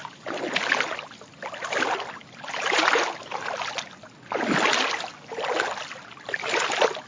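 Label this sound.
water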